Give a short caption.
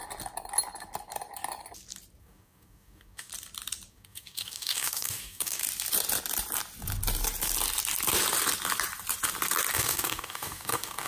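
Intermittent crinkling and tearing with scattered clicks as hands handle squishy foam toys over a tray of slime and beads.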